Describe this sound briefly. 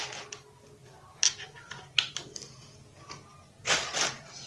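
Hands handling a hard cast epoxy part and a silicone mold over a plastic sheet.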